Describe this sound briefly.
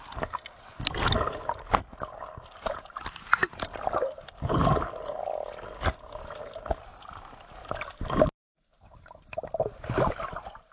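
Seawater gurgling and sloshing in the shallows.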